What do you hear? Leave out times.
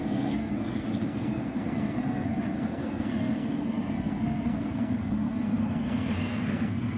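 Steady street noise of passing traffic, with a few brief clicks and knocks.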